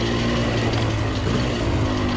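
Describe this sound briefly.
1995 KTM 300 two-stroke dirt bike engine being ridden hard, its revs rising and falling constantly with the throttle.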